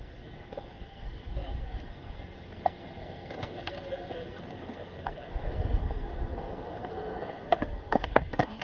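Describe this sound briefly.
Skateboard wheels rolling over concrete in several passes, with sharp clacks of boards hitting the ground scattered through.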